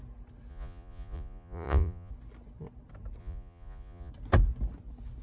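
Plastic dashboard trim of a 2008 Ford F-350 being pressed into place by hand around a new head unit, its retaining clips snapping home with a few sharp clicks and knocks, the sharpest about four and a half seconds in.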